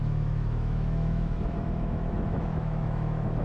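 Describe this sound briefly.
Polaris General XP 1000 side-by-side's parallel-twin engine running as it drives slowly, heard from the cab. Its pitch shifts with speed.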